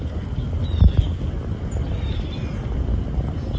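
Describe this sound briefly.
Small birds calling with many short, falling chirps over a steady low rumble.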